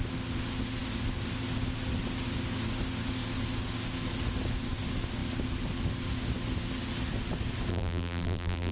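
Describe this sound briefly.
Pontoon boat's engine running steadily at top speed, a constant engine hum under a heavy rush of wind on the microphone and water spray off the hull.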